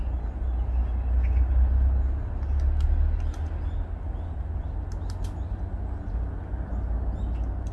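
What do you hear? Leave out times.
Woodpecker pecking at a tree.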